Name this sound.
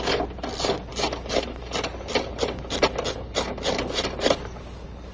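ratchet wrench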